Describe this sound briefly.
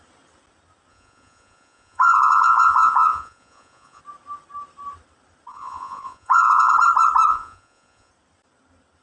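Zebra dove (perkutut) singing.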